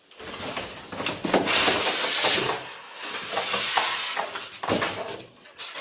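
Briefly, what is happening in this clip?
Rustling and scraping of plastic and foam packing material in a large cardboard TV box as it is rummaged through, in several stretches with short pauses between them.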